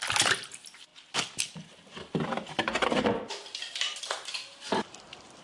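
Kitchen clatter: a run of separate knocks and clanks of pots and wood being handled, with a busier stretch in the middle and one sharp knock about four and a half seconds in.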